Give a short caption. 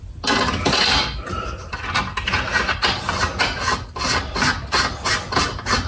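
A nut being spun hand-tight onto a -10 AN bulkhead fitting in a metal valve cover: metal rubbing and scraping.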